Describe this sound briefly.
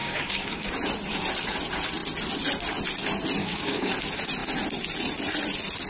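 Jet of water from a hose spraying and splashing onto a tractor's bodywork and tyres.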